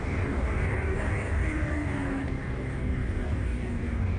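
Ice speedway motorcycles' single-cylinder engines running at race speed as the riders lap the track, with the engine note rising and falling.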